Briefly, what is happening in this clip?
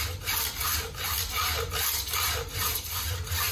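Hand hacksaw cutting a workpiece clamped in a vise, with steady back-and-forth strokes.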